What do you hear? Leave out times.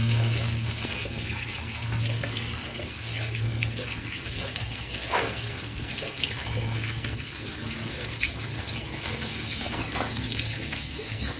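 Stiff-bristled plastic broom sweeping a tiled floor.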